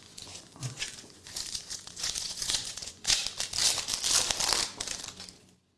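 Foil wrapper of a Panini Contenders football card pack crinkling and tearing as it is pulled open by hand.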